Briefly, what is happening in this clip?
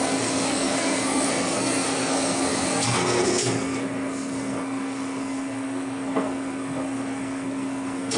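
Machine-shop motors running with a steady whir and hum.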